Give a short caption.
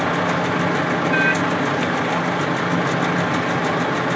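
Diesel engine of a Volvo A30C articulated dump truck idling steadily, heard from inside its cab as an even hum.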